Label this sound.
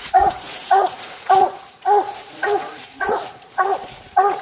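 dog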